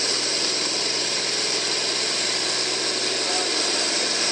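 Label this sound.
tractor engine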